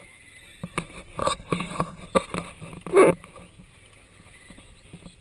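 Sounds aboard a small sailboat under way: irregular knocks and bumps of gear and fittings over a steady low rush of water and wind. The knocks come thickest in the middle, with the loudest bump a little past halfway.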